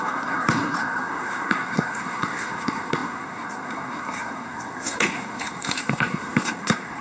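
Basketball bounced on an outdoor court. A few scattered bounces come first, then a quick run of dribbles at about three to four a second, starting a little past halfway.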